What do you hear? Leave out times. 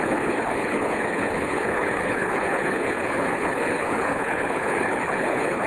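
A long freight train of covered hopper wagons passing close by on an electrified main line.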